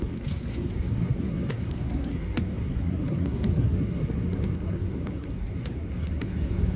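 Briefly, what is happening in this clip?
Wood fire in a Solo Stove Campfire crackling, with scattered sharp pops, three of them louder than the rest, over a low steady rumble.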